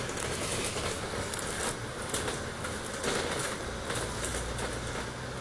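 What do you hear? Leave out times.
Inside a Dennis Trident 12m double-decker bus on the move: engine drone, road noise and rattling of the body, steady throughout with a few louder spells.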